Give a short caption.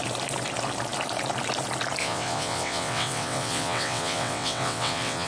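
Asam pedas, a sour, spicy fish stew, bubbling in a pot, with a steady stream of many small pops.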